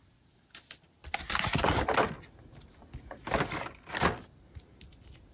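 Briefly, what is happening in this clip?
Small plastic Transformers BotBots toy figure being handled, its parts moved and clicked into place: scattered faint plastic clicks.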